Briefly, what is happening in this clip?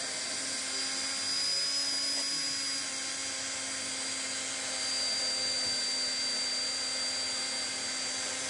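Immersion blender running steadily with a high whine, its blade churning liquid cream and oil in a stainless steel jug to build an eggless mayonnaise emulsion.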